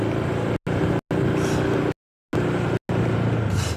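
Vehicle engine running steadily as the vehicle pulls away from a stop. The sound drops out to dead silence several times for a split second, with a longer gap near the middle.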